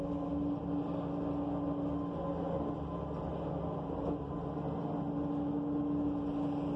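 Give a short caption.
A New Flyer C40LF bus under way, heard from inside: its Cummins Westport C Gas Plus natural-gas engine and Allison B400R automatic transmission are running with a steady humming tone over road noise and low rumble.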